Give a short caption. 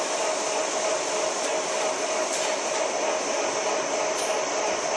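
Puffed corn snack processing line machinery running: a steady mechanical whir with a constant humming tone.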